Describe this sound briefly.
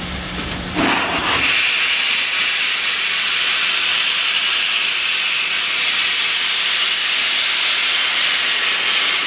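Norfolk & Western Class J 611 steam locomotive venting a loud, steady hiss of steam.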